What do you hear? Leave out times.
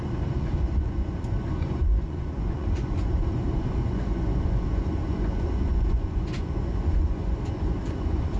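Cabin noise of a Boeing 737-800 taxiing: a steady low rumble from the airframe and the idling CFM56 jet engines, with faint steady whining tones above it and a few small clicks.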